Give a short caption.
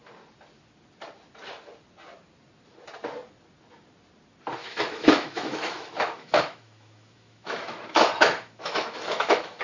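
Metal hand tools clinking and clattering as they are rummaged through to find a small pin punch.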